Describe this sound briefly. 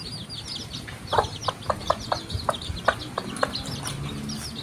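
Village hen and chicks foraging: a constant stream of rapid, high chick peeps over the hen's low clucking, with scattered small ticks of scratching and pecking in dry leaf litter.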